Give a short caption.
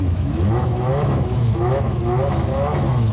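K20-swapped Honda Civic drag car's engine revving hard through a burnout.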